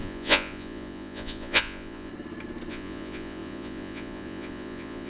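Metal clicks and clunks from a Cushman kei mini truck's manual transmission as its shift mechanism is worked by hand to check that fourth gear engages: three sharp clunks in the first two seconds, then a few light ticks. A steady machine hum runs underneath.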